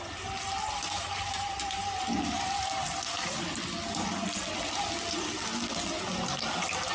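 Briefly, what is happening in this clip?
Stuffed okra deep-frying in hot oil in a steel kadai: a steady sizzle with many small pops and crackles scattered through it.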